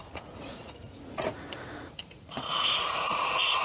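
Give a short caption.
Aerosol brake parts cleaner sprayed through a straw into a carburetor's passages.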